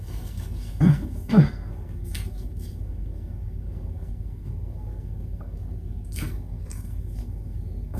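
A person clearing her throat twice in quick succession, about a second in, over a steady low hum. Later come a few faint clicks as food is picked up with the fingers off a plastic-covered table.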